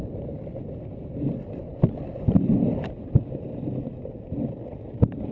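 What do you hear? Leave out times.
Dog sled travelling along a snow trail: a steady rushing scrape of the runners on snow, with scattered knocks and rattles from the sled.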